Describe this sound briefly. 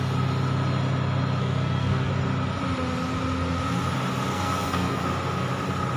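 Komatsu hydraulic excavator running under load as it digs, lifts its bucket and swings its boom.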